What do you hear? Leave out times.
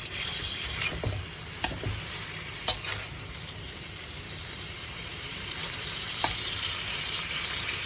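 Beef, long beans, onion and tomato sizzling in thick dark curry sauce in a metal pan while a spatula stirs them, with a steady frying hiss.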